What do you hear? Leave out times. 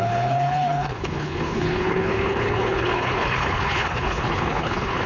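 A V8 engine through a hand-built titanium exhaust, accelerating.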